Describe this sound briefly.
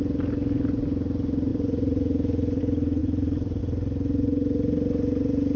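Yamaha Raptor 700R quad's single-cylinder four-stroke engine running at a steady cruising speed on a gravel road, its pitch holding level throughout.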